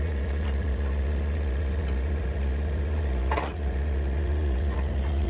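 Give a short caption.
Mini excavator's diesel engine running steadily, heard from the operator's seat, with occasional clunks of riprap rock as the bucket and thumb move stones.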